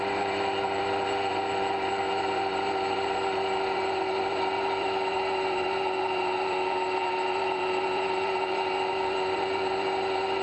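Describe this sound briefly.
Electric motor and pusher propeller of an X-UAV Talon model plane running steadily in flight, heard through the onboard camera as a loud whine of several even tones.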